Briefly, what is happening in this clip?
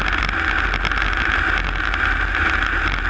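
Open-wheel dirt-track race car running flat out, its engine a loud, steady drone over a heavy low rumble, heard from inside the cockpit.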